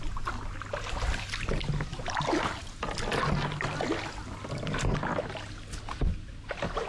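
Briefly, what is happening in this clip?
Kayak paddling.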